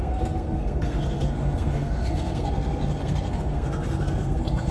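Teeth being brushed with a manual toothbrush, a rapid steady scrubbing, over the low steady hum of the ferry's engines.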